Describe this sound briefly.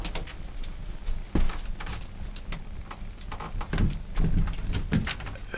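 Irregular clicks, knocks and rattles from handling a mountain bike being converted to an ebike: its handlebar controls being pressed and the bike being moved about.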